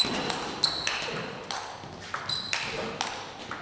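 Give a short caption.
Table tennis rally.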